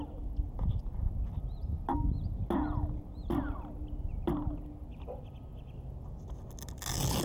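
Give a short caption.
A hand-held action camera jostled as it is carried at a walk: about eight sharp knocks, each with a short hollow ring, come at an even walking pace.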